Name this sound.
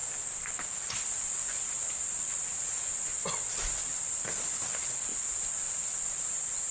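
fruit bunches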